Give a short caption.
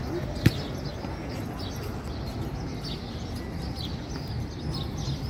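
Many small birds chirping busily over a steady background hum.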